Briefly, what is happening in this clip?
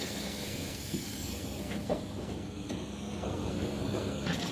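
SAMI Autochopper firewood processor running, a steady mechanical noise from its drive and log infeed conveyor with a constant hum.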